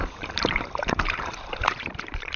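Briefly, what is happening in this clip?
Seawater sloshing and splashing against a GoPro's waterproof housing as it bobs at the surface in small waves, the camera dipping under and out again. Irregular crackling splashes.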